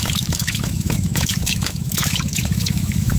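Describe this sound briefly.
Water trickling and dripping out of a bamboo shrimp trap as its catch is tipped into a wicker basket, with many small sharp clicks and splashes throughout over a steady low rumble.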